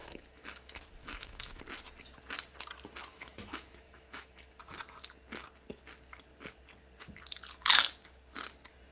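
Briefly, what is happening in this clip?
Close-miked chewing of crunchy tortilla chips, a run of small crunches and mouth noises with a few sharper crunches.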